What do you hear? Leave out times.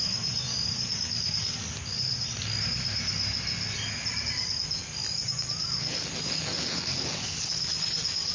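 Crickets chirping in a steady, even rhythm of short high-pitched pulses, over a low background rumble.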